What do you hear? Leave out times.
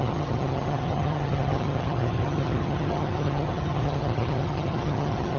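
Steady road noise inside a moving car's cabin: tyres running on asphalt, with a deep rumble and a faint steady hum.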